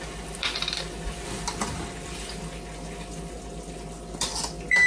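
A plastic bottle cap clicks as it is twisted open, then soy sauce is poured into a wok of chicken. Just before the end an oven timer starts sounding, one steady high beep that is the loudest sound here.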